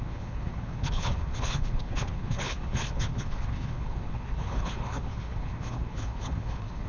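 A run of quick, scratchy strokes, like a pen or something rubbing across paper or card, in two bursts of several strokes each, over a low steady hum.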